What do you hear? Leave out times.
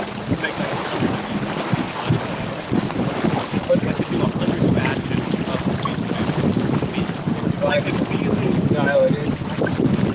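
Wind buffeting the microphone aboard a small sailboat under way, in uneven gusts, with water washing along the hull underneath.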